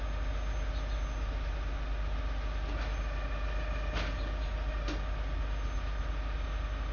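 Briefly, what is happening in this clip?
Peterbilt 379 car carrier's diesel engine running steadily with a strong low rumble and a thin high whine, powering the hydraulics that position the loading deck.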